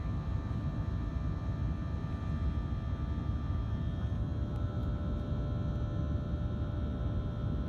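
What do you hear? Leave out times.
Boeing 737-800's CFM56 turbofan engines running at climb power, heard inside the cabin.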